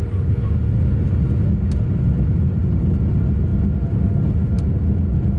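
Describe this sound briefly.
Boeing 787-8 airliner heard from inside the cabin over the wing while it rolls on the ground: a loud, steady low rumble of engines and wheels.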